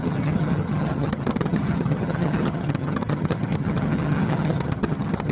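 Large fireworks display in a dense, continuous barrage: a steady rumble of shell bursts with many sharp cracks and crackles overlapping, without a pause.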